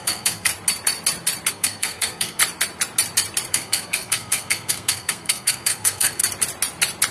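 Hand wire whisk beating an egg in a small glass bowl, its wires clicking against the glass in a fast, even rhythm of about six strokes a second.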